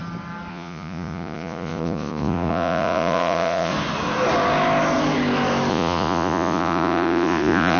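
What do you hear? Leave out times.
Sports cars at speed on a race circuit, engines rising in pitch as they accelerate and growing louder as they approach.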